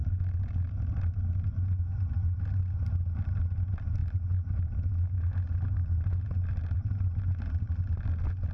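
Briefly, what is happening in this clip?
Steady low rumble of wind buffeting a camera microphone on a mountain bike descending a gravel track, with a faint rattle of tyres and bike over loose stones.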